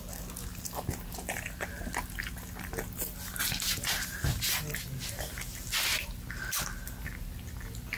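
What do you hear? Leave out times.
Corgi mother licking and mouthing her newborn puppy to clean it, a faint run of irregular wet smacks and clicks with a few sharper clicks.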